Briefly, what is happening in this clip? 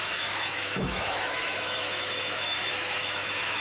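Toni & Guy hot-air volumiser brush running steadily: a rush of blown air with a steady motor whine as it is worked through the hair.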